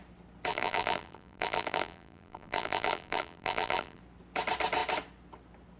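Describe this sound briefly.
Sony A77 II camera's shutter firing in high-speed continuous drive.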